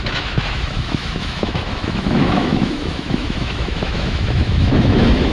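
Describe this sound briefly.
Wind rushing over a GoPro action camera's microphone during a snowboard run, mixed with the board scraping and hissing over packed, chopped-up snow.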